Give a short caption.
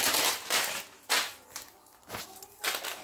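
Plastic packet of leafy greens crinkling and rustling as a Pomeranian tugs and tears at it with its teeth.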